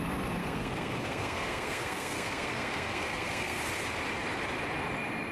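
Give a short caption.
Kyushu Shinkansen N700-series (7000/8000) train running through the station non-stop at about 260 km/h.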